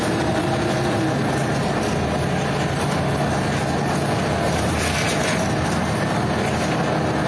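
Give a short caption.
Ride noise inside an old articulated Ikarus diesel city bus on the move.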